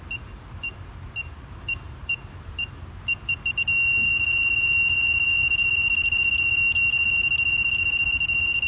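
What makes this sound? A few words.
breaker finder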